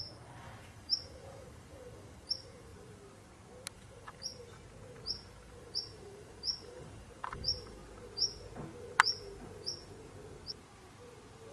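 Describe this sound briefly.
Male black redstart calling.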